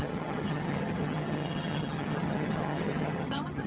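Busy city-square ambience: a steady low rumble of traffic and crowd, with the chatter of passers-by and a voice rising out of it near the end.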